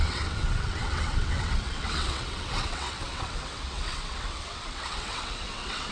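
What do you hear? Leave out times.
Radio-controlled cars driving on a dirt track, their motors whining up and down in pitch as they speed up and slow, over the rush of tyres on dirt.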